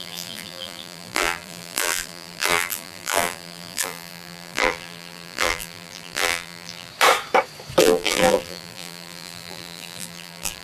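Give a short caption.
Chopping blows on wood or bamboo.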